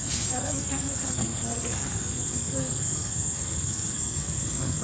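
Steady high-pitched insect drone, unbroken throughout, over a constant low rumble.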